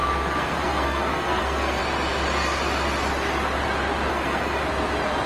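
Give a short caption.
KiHa 40-series diesel railcar rumbling as it pulls into the platform.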